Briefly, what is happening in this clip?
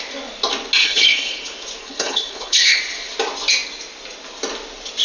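Tennis ball struck back and forth in a rally: sharp pops of racquet on ball.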